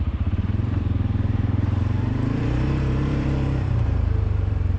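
CF Moto 520L ATV's single-cylinder engine running, with a brief rise in revs a little past halfway that drops back.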